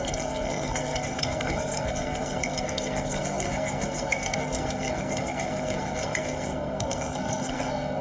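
Two forks stirring a thin egg-yolk and milk mixture in a ceramic bowl: faint, soft scraping with a couple of light clinks.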